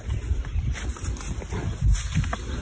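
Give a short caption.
A cow moving and feeding: irregular low thuds and grass rustling.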